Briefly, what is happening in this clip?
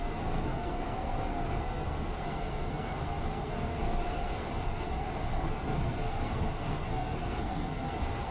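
Class 317/7 electric multiple unit running on the line: a steady rumble of wheels on rail with a whine from its nose-suspended traction motors.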